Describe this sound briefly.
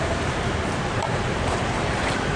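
Steady outdoor market and traffic noise.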